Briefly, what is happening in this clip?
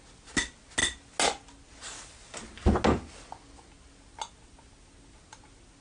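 Metal clicks and clinks from a two-piece Briggs & Stratton Flo Jet updraft carburetor being worked apart by hand.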